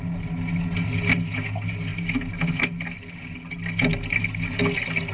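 Water rushing and splashing against the hull of a Mini40 RC trimaran sailing through chop, picked up by a camera mounted on the boat, over a steady low hum. Sharp slaps of water or spray break in several times.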